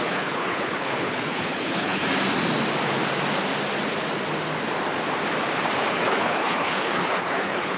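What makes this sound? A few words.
noise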